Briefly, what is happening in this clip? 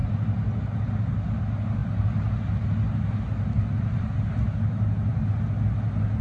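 John Deere 9760 combine running, a steady low engine drone.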